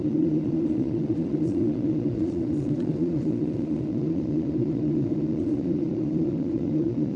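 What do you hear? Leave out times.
Steady cabin drone of a Boeing 737-700 in flight on descent: engine and airflow noise with a strong low hum that holds level.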